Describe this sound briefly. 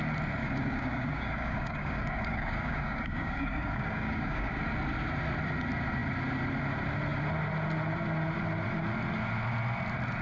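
Dirt-track race car engine heard from inside the cockpit, running hard and loud.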